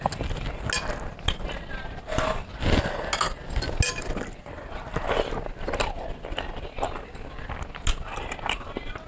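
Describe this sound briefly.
Close-up eating by hand: wet chewing and lip-smacking over a mouthful of rice and fish curry, with many sharp irregular mouth clicks and a few light clinks against a steel plate.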